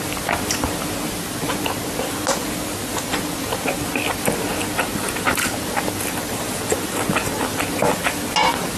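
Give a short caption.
Close-up mouth sounds of eating: chewing with sharp, crisp crunching bites of raw vegetables.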